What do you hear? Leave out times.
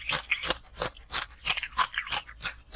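Close-up crunching and chewing of chunks of freezer frost, bitten off and crushed between the teeth in quick, irregular crunches.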